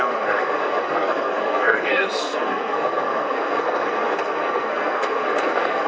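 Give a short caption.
Steady road and engine noise inside a moving car's cabin, a constant rumble with a faint steady whine.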